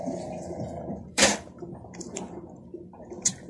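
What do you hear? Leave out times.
Wet mouth sounds of someone chewing a soft jelly lolly: small smacks and clicks.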